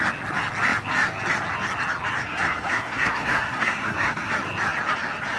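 A large flock of domestic ducks quacking continuously, many overlapping calls blending into a dense, unbroken chatter.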